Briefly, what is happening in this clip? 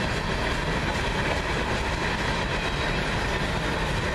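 Freight train cars, tank cars and covered hoppers, rolling past on steel rails: a steady noise of wheels on track that does not let up.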